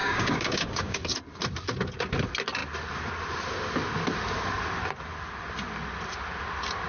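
Camera being handled and moved: a rapid run of clicks, knocks and rattles for about three seconds. After that, a steady hum of motorway traffic with a few single ticks.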